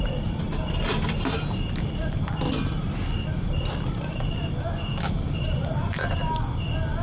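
Insects chirping steadily in two pulsing rhythms, a fast high one and a slower lower one. A few sharp clicks of a plastic ladle knocking against the pan come through as curry is scooped out, the loudest about six seconds in.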